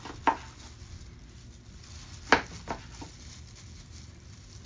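A chef's knife slicing through a cooked chicken breast, the blade tapping the plastic cutting board a few times: one click about half a second in, the sharpest about two and a half seconds in, then two softer ones.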